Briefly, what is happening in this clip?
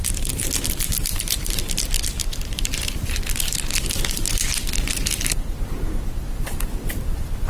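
Close-miked ASMR scratching sounds.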